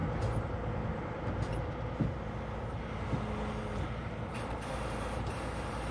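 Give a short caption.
Wrecker's diesel engine running steadily, a constant low hum, as it powers the boom and winch.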